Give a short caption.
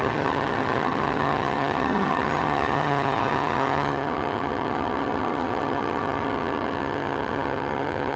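Interior of a Škoda 15Tr articulated trolleybus on the move.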